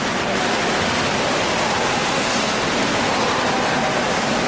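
Steady rushing noise of an indoor swimming pool hall, an even wash of water-like sound with no breaks.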